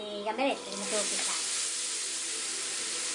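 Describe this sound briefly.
A man talking briefly.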